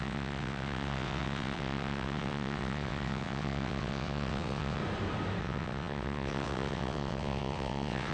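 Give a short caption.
Steady road traffic: a low rumble of passing vehicles.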